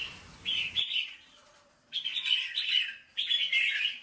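Caged red-whiskered bulbul singing in short, bright, chirpy phrases: a brief one about half a second in, then two longer runs from about two seconds in.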